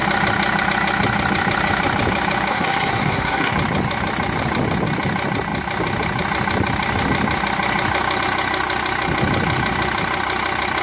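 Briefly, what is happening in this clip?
Jeep Grand Cherokee 2.7 CRD five-cylinder common-rail diesel idling, with a steady whine over the engine note. The whine is the viscous heater problem the owner is showing.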